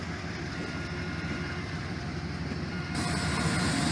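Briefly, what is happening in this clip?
Train in a rail yard: a steady low rumble with short high-pitched squeals and a few metallic clanks.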